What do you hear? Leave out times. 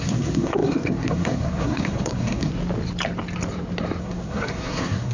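Close-miked eating sounds of a person eating tiramisu cake: wet chewing and mouth smacks, with a wooden spoon scooping and scraping in a plastic tub. A steady low hum runs underneath.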